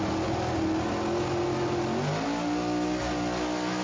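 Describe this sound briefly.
Pickup truck's engine running flat out as it drags a weight-transfer sled in a truck pull.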